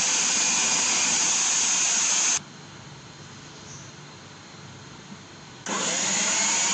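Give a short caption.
Electric food processor motor running as peeled cassava is pushed down its feed tube onto the slicing disc.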